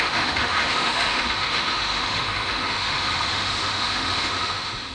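Ottimo countertop blender's motor running steadily as it purées tomatoes, ginger and garlic with a little water, then switching off about five seconds in.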